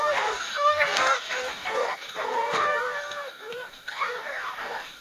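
Hunting hounds baying and yelping, several voices overlapping, fading toward the end.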